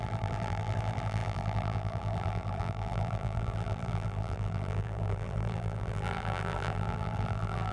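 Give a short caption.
Slow-moving freight train passing: tank cars and covered hopper cars rolling on the rails with a steady low rumble, under the drone of the EMD GP38-2 diesel locomotive that leads them.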